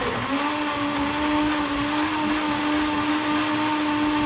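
Gorenje countertop blender running at speed, blending a protein smoothie of milk, spinach and fruit. Its motor hum climbs a little about half a second in, then holds steady.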